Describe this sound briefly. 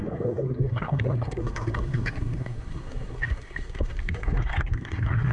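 Scuba diver breathing underwater through a regulator: slow repeated cycles of inhaled hiss and gurgling bursts of exhaust bubbles.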